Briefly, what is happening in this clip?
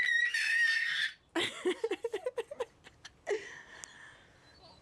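A toddler squealing with delight: two long, high-pitched squeals.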